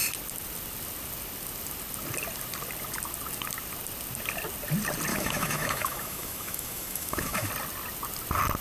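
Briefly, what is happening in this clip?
Scuba diver's regulator breathing heard underwater.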